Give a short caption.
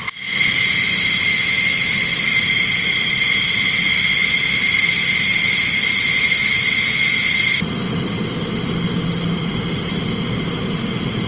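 Steady high-pitched jet turbine whine on an aircraft flight line, with several overtones over a low rumble.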